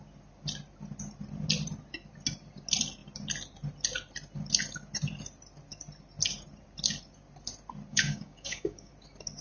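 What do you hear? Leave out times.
Wet, sticky eating sounds of lugaw (rice porridge) being squished in the fingers and chewed, an irregular stream of short wet clicks and squelches.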